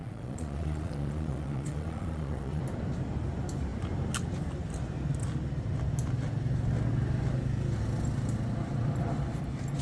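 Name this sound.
road traffic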